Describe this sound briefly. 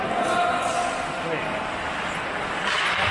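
Ice hockey play in an indoor rink: skate blades on the ice, sharp clicks of sticks and puck, and players' voices calling out.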